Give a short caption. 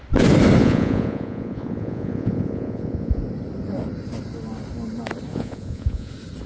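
Fireworks going off: a sharp bang.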